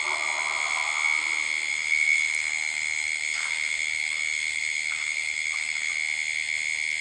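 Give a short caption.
Steady, high-pitched chorus of night-calling frogs and insects at a waterhole, an unbroken ringing drone.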